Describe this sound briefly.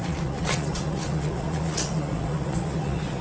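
Soft, scattered taps and brushing strokes of a silicone basting brush dabbing honey butter glaze onto crescent rolls on a metal baking sheet and dipping into the pan, over a steady low hum.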